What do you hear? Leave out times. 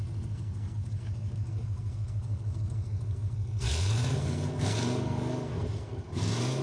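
2015 Ford F-250 Super Duty's 6.2 L gasoline V8 idling steadily.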